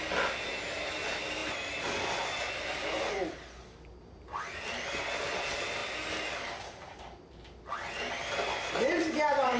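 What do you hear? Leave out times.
Electric hand mixer running at a steady pitch, its beaters working cream cheese and sugar in a bowl.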